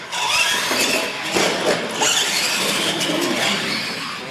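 Radio-controlled monster truck driving on a smooth concrete floor: its motor whines, rising and falling with the throttle, over tire noise.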